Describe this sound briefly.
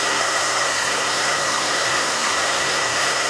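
Handheld hair dryer running steadily, blowing over wet watercolour paint to dry it.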